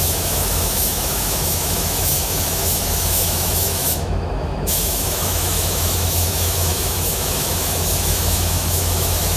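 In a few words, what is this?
spray gun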